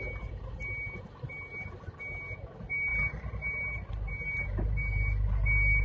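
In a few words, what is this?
truck reversing alarm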